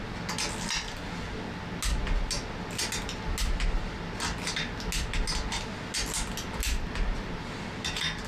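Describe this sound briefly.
Socket wrench working the nuts on a Fiat 500 engine's cylinder head: irregular metallic clicks and clinks of the ratchet and socket, with low knocks as the parts are handled.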